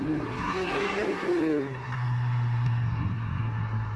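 Lexus IS with a muffler-delete axle-back exhaust accelerating past, its engine note climbing and then falling away over the first two seconds. The exhaust then holds a steady, deep drone.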